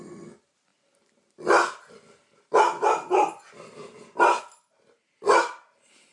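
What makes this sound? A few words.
dog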